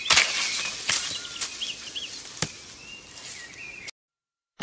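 Large knife blade hacking at a thin sapling trunk: several sharp chops, the loudest about a third of a second in, with birds chirping faintly behind. The sound cuts off abruptly about four seconds in.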